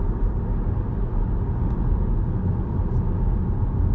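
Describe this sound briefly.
Car engine and tyre road noise heard from inside the cabin: a steady low rumble.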